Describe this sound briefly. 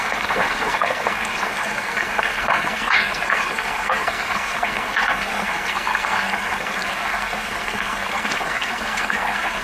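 Steady trickle of running water.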